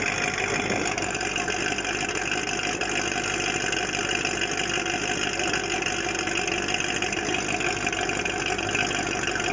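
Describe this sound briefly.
Corvette Z06's V8 idling steadily through its twin exhaust tips.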